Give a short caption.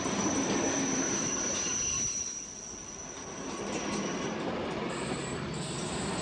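Narrow-gauge railway carriages rumbling along the track, their wheels giving high-pitched squeals that come and go as the train rounds the curves.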